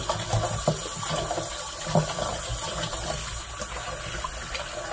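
Kitchen tap running steadily into a basin of water while raw chicken pieces are washed by hand, the hands sloshing and rubbing the meat in the water.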